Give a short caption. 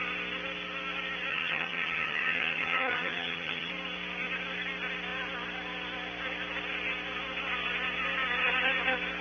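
Barn owl owlets in the nest cavity.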